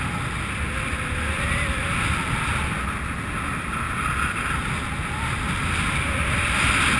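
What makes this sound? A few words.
wind noise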